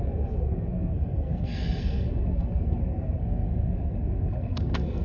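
Steady low outdoor rumble, with a brief hiss about one and a half seconds in and a few light clicks near the end.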